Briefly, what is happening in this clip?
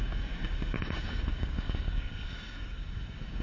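Blackhawk 125 paramotor's two-stroke engine popping and sputtering irregularly as it quits in flight.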